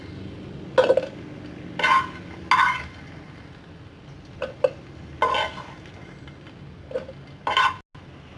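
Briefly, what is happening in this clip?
A utensil tapping and scraping against a frying pan as sautéed chilies are knocked out into a plastic blender cup: about ten short, sharp clinks at uneven intervals.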